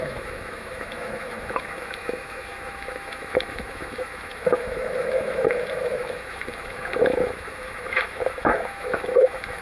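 Muffled underwater sound: scattered sharp clicks and a few short, bubbly gurgles over a faint hiss.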